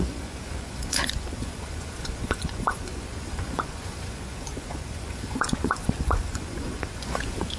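Close-miked mouth sounds: short lip smacks and tongue clicks from lips freshly coated in lipstick, scattered singly a second or more apart, with three in quick succession about five and a half seconds in.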